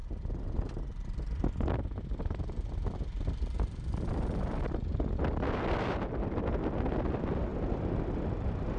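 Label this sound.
wind noise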